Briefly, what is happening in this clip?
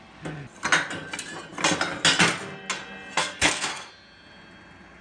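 Hammers hung as test weights on the rotating steel arm of a home-built sand muller clank and clink against the arm and each other as it spins.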